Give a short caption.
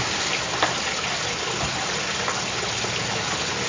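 Small garden waterfall splashing steadily over rocks into a pond, with a few faint clicks.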